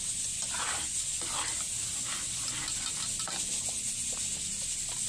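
A metal fork stirring thick peanut sauce in an aluminium pot: irregular scraping and slopping strokes over a steady high hiss. The sauce has thickened.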